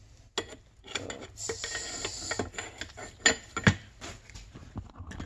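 Metal tool clinking and knocking against a snowmobile engine's flywheel, with rustling in between. The two loudest knocks come close together a little before the end.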